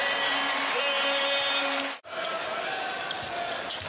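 Basketball game sound in an arena: a ball dribbling on the hardwood court over crowd noise, with held steady tones through the first two seconds. The sound drops out abruptly about two seconds in, then the game noise resumes.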